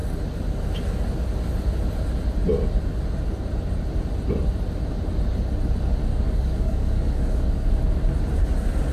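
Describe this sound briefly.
Car driving along a road: a steady low engine and road rumble.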